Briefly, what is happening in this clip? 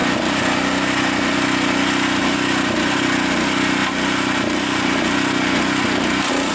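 Small engine of a TR120 walk-behind mini rice reaper running steadily while it cuts standing rice.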